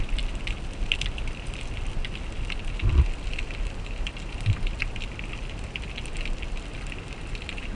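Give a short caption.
Underwater sound through an action camera's waterproof housing: a steady faint hiss with scattered small crackling clicks.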